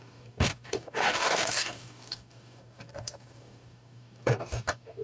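Plastic model kit sprues, paper instructions and cardboard box being handled: a sharp click, a short rustling swish, then scattered light clicks and taps.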